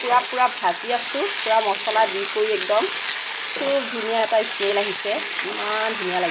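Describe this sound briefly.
Potato chunks sizzling in hot oil in an iron kadai.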